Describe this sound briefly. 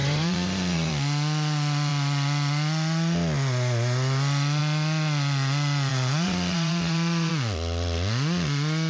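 Stihl chainsaw running at high revs as it cuts into the thick-barked trunk of a shagbark hickory.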